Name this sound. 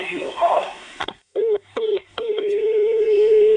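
telephone tone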